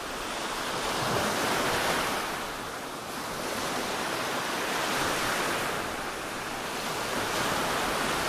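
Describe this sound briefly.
Relaxation 'black noise' sound track.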